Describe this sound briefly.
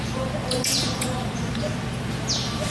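A bird calling in repeated groups of three quick high notes, each sliding downward, with a few sharper chirps between the groups, over a steady low background hum.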